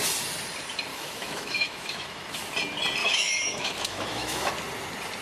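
Crawler-mounted lattice-boom crane rigged as a cable logging yarder, working with its machinery running steadily. A few sharp metallic knocks come through, and a high squeal about halfway through.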